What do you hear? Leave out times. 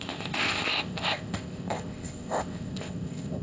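Small metal items being handled on a wooden workbench: scattered clicks, taps and light scrapes.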